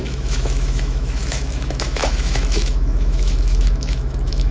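Clear plastic shrink wrap crinkling and crackling as it is peeled off a hardcover book, with a few sharp crackles. A steady low hum runs underneath.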